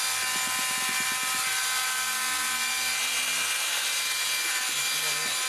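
Electric drill with a paddle mixer running steadily, churning lime putty mortar in a plastic bucket; a constant high motor whine with the rub of the paddle through the thick paste.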